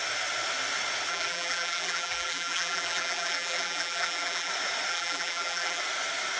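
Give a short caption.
Handheld craft heat tool blowing hot air onto a wet watercolor painting to dry it: a steady airy hiss with a thin, high, steady whine in it.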